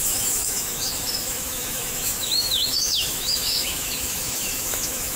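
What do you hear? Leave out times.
Woodland ambience: a steady high-pitched insect drone.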